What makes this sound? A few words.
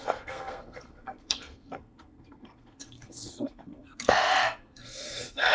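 breathing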